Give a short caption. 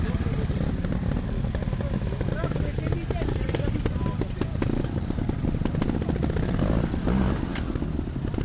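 Trials motorcycle engine running steadily, a fast even firing beat over a low rumble.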